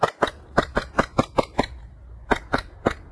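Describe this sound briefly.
Airsoft rifle firing a rapid string of single shots.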